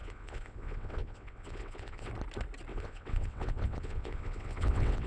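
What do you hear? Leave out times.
Mountain bike rolling down a rough forest singletrack: tyres crunching over dirt, roots and stones, with the frame and components clattering in many small clicks. Wind rumbles on the microphone throughout.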